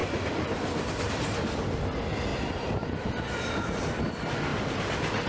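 Norfolk Southern double-stack intermodal freight train passing close by: steady, loud noise of the container well cars' wheels rolling on the rails, with a few faint high squealing tones around the middle.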